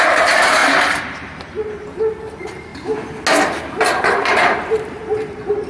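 Thin sheet-metal shingle tile rattling and scraping as it is pulled out of a press die, then a quick run of clattering knocks about three seconds in as the sheet is handled and set down. A faint machine hum sounds underneath.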